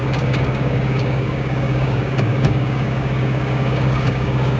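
Massey Ferguson 5445 tractor's diesel engine running steadily at about 2000 rpm while pulling, with a few light knocks and rattles.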